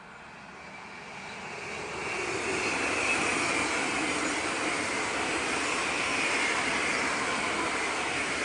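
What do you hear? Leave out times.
Yellow double-deck electric passenger train passing at speed.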